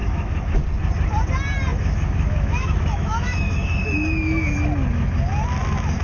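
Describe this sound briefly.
Pickup truck engine running steadily at low revs close by, under shouts and chatter of people around it.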